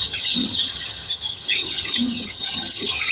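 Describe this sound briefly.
Water spraying from a garden hose onto a zebu cow's hide, a steady hiss, with a few short high chirps now and then.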